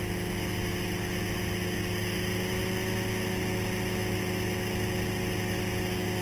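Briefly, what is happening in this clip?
Ultralight trike's engine and pusher propeller running steadily in flight.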